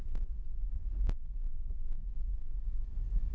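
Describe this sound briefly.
Car driving, heard from inside the cabin: a loud, steady low rumble of engine and road. Scattered sharp taps throughout.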